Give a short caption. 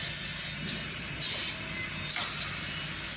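CSAMS-35C automatic aluminium profile milling and cutting machine running through its corner-key cycle.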